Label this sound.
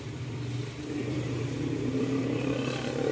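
vehicle engine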